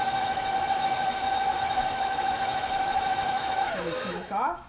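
Bowl-lift stand mixer motor running steadily with a high whine while it beats flour into cookie dough. About four seconds in it is switched off and the whine drops in pitch as it spins down and stops.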